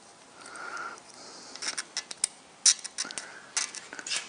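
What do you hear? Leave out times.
Irregular light metallic clicks and scrapes of steel feeler gauge blades being handled and slid between a Holden 304 V8 main bearing cap and the block, gauging bearing crush.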